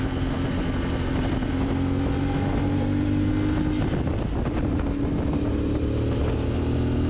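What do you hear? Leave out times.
CFMOTO 450MT motorcycle's parallel-twin engine pulling the bike along, its revs rising and falling with the throttle and gear changes.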